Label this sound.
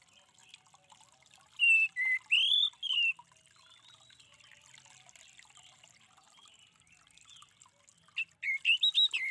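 thrush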